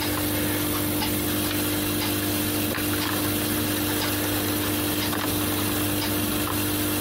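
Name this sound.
ticking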